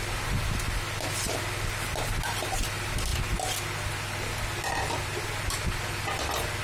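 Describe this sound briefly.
A steel spoon clinking and scraping against a bowl and a steel kadai, about a dozen irregular knocks, as mashed boiled potato is spooned into ragda, over the steady bubbling hiss of the curry boiling hard.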